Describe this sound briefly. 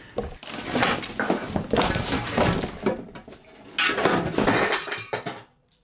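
Cardboard lens box being handled on a wooden tabletop: knocks, scrapes and crackling cardboard.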